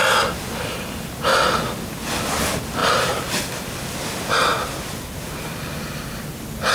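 A man's sharp, loud gasp as he wakes startled, followed by heavy breathing: about five softer breaths that come further apart as he calms down.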